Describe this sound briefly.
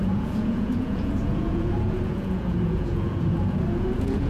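Isuzu Erga city bus heard from inside, its diesel engine humming steadily at idle.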